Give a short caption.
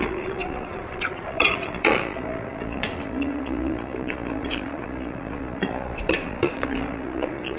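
Metal tongs and utensils clinking and scraping against a tabletop grill plate and soup pot.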